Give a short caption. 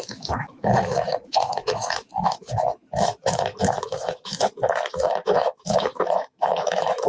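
Silicone-coated balloon whisk stirring thick egg-yolk batter in a glass bowl.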